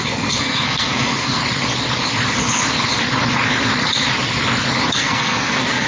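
Interchangeable-blade knife whittling a small birch stick: a few faint, short scraping ticks as the blade shaves the wood, the clearest about four seconds in, over a steady low outdoor rumble.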